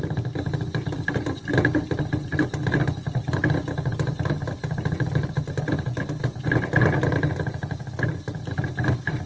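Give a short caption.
Chinese dwarf hamster running in a plastic exercise wheel: the wheel spins with a fast, steady rattle and a constant high whir, starting suddenly.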